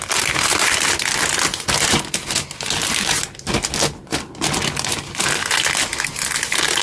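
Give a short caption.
Thin clear plastic bag crinkling continuously with many sharp crackles as hands pull it open and slide a plastic model-kit sprue out of it.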